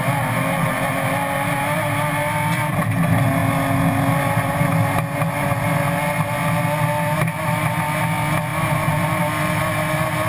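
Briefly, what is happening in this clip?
BMW M3 race car engine running hard at high revs, heard from inside the stripped cabin over a constant low road and drivetrain rumble.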